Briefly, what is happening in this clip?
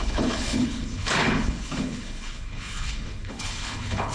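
Thin wooden rolling pins working sheets of Tiri bread dough on wooden boards: irregular light knocks and clacks of the pins against the boards.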